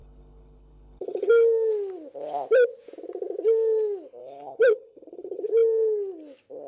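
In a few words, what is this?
dove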